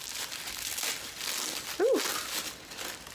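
Gift wrapping crinkling and tearing as it is pulled off by hand, with a sharp crackle about a second in.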